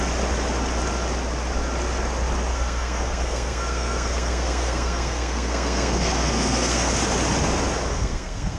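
Surf washing and breaking over shoreline rocks, a steady wash that swells a little about six and a half seconds in, with wind rumbling on the microphone.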